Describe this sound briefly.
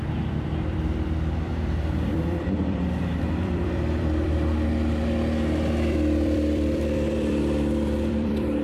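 Race car engines running at low revs in the pit lane, a steady drone whose pitch shifts now and then.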